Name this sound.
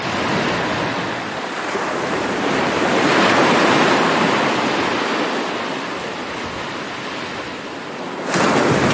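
ocean waves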